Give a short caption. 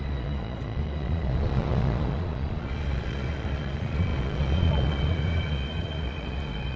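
Double-stack container train rolling over a steel girder bridge.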